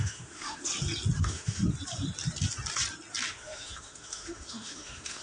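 Street ambience with faint distant voices, and irregular low bumps and rustle from the handheld phone being moved.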